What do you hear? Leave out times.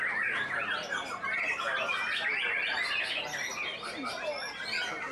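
White-rumped shama (murai batu) singing without a break: a fast, dense run of whistles, trills and chatter.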